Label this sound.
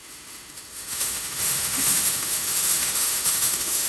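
shopping cart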